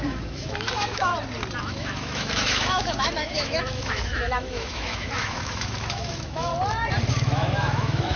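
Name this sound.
speech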